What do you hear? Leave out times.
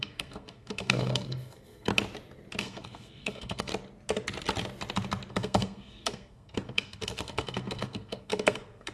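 Typing on a computer keyboard.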